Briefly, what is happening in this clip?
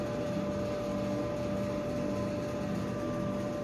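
Laser engraver running a raster engraving job: a steady whine and hum from the machine, with the head's drive motors whirring in a regular on-off rhythm as it sweeps back and forth across the wood.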